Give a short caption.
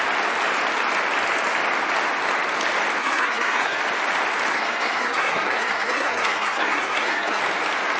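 Audience applauding steadily: dense, even clapping that holds at the same level throughout.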